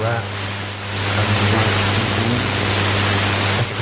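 Steady hiss with a low electrical hum underneath. A brief faint voice comes near the start, and the hiss grows louder about a second in.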